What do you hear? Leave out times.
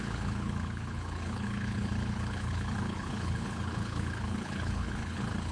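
An engine running steadily with a deep, even drone.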